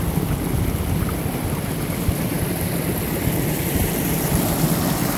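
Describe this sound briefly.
Small snowmelt stream rushing over the forest floor.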